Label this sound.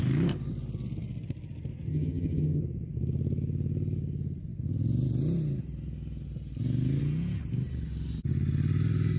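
motorcycle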